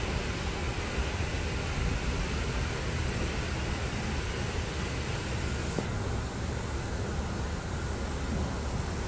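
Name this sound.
escalator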